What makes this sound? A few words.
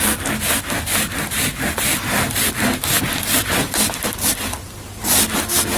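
rubbing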